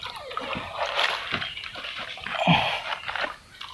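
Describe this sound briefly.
Hands and arm rummaging in a muddy, water-filled hole in swamp ground: irregular squelching and sloshing of mud and water.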